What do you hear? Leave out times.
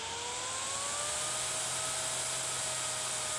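EBM Papst Diaforce 120 (8315100198) high-power 48 V fan being stepped up in speed by a PWM controller: a loud rush of air with a blade whine that rises in stages and holds steady between steps.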